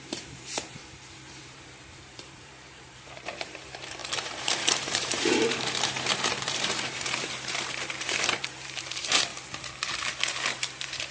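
Thin plastic carrier bag crinkling and rustling as a hand rummages inside it, pulling out packaged groceries; quiet at first, then dense crinkling from about three seconds in until near the end.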